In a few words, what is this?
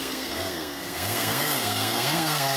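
chainsaw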